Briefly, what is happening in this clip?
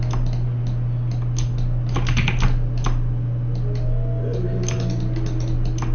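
Computer keyboard keys and mouse buttons clicking in irregular flurries over a steady low hum: a 3D modeller working the keys and mouse.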